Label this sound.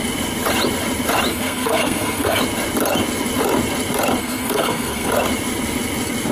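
lathe and saw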